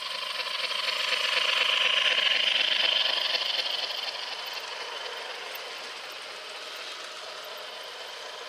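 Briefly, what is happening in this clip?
O gauge model steam locomotive and freight train rolling past on the track: a dense clatter of wheels on rail over a steady whine.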